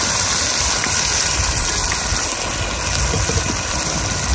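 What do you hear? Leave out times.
Chile sauce frying in hot lard in a clay pot as it is strained in by hand: a steady sizzling hiss.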